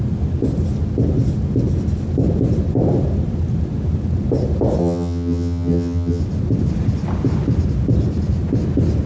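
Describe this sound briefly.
Dry-erase marker writing on a whiteboard: short, irregular squeaks and taps of the felt tip as letters are written, faint.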